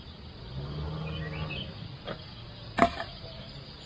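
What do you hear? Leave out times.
Wooden concrete form braces and cleats being pried off a retaining wall form: four short, loud scraping screeches of wood and nails being pulled, with scattered knocks in between.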